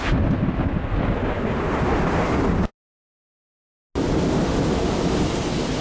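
Heavy wind-driven rain in a storm, with gusts buffeting the microphone into a low rumble. The sound cuts out completely for about a second near the middle, then the storm noise carries on.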